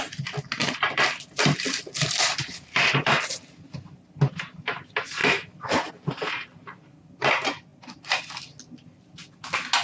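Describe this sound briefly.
A 2016-17 Upper Deck Series 1 hockey card tin being opened and its foil card packs handled: scattered clicks and knocks of the metal tin and lid, and crinkling of pack wrappers.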